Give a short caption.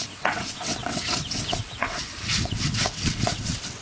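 A hand stone grinding dried red chillies on a flat stone slab: a rough scraping rub broken by repeated sharp knocks of stone on stone.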